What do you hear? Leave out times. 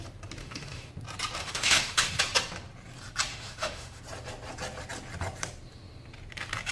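A thin metal pry tool scraping and clicking against a tablet's metal midframe, with hands handling the frame.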